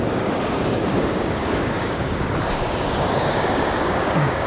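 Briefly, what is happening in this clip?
Sea surf washing over shoreline rocks, a steady rushing wash.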